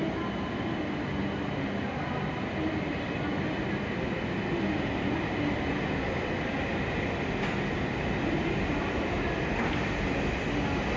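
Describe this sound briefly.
E7 series Shinkansen train pulling out and gathering speed.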